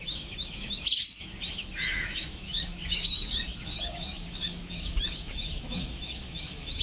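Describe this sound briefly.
Birds chirping and calling.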